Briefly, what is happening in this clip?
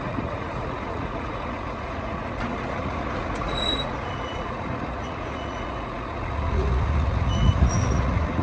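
John Deere 4440 tractor's turbocharged six-cylinder diesel engine running steadily while the tractor moves and works its front loader.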